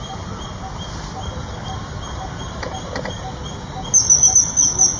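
Common kingfisher giving a rapid run of shrill, high piping calls as it flies off its perch, starting about four seconds in, several calls a second, each dropping slightly in pitch. Before that, only faint, regular ticking in the background.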